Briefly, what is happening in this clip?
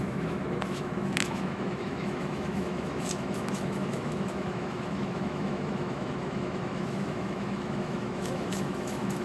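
A guinea pig chewing a snack: scattered small crunching clicks.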